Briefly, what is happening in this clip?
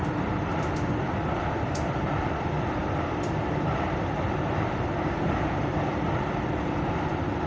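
Copenhagen Metro train running through its tunnel, heard from inside the passenger car: a steady rumble with a constant low hum beneath it and a few faint clicks.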